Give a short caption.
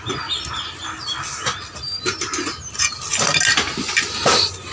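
Small birds chirping on and off, short high twitters, with scattered knocks and handling noises from hands working a plant and its soil.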